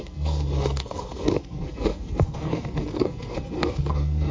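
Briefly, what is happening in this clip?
Ice being bitten and crunched between the teeth: a dense, continuous run of sharp cracking crunches.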